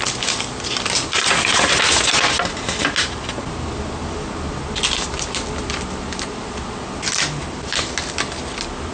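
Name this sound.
plastic bag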